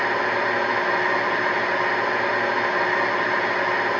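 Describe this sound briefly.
Model Class 68 locomotive's DCC sound decoder playing a recorded Class 68 diesel engine running steadily at idle through its small onboard EM2 speaker.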